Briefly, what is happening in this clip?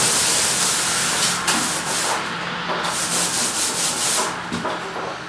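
Small 4-inch paint roller rolling wet paint over vinyl wallpaper.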